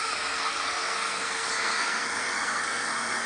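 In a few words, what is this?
orbital sander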